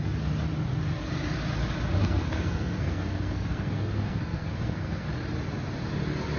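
A vehicle engine running steadily, a low even rumble.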